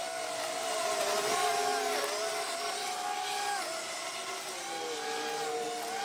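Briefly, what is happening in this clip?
Electric walk-behind lawn mower running while cutting grass. Its motor whine dips and recovers in pitch as it takes the load.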